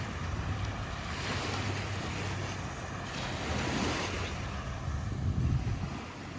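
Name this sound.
ocean waves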